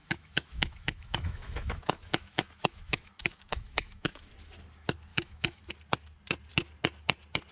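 Hammer striking the edges of a hand-held stone in a quick series of sharp knocks, several a second with short pauses: the corners are being chipped off to round the stone for laying in a curved wall. The hammer is not one meant for stone dressing.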